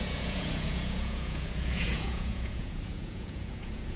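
Car engine and road noise heard from inside the cabin while driving, a steady low rumble. A motorcycle's engine hum passes close alongside at the start and fades.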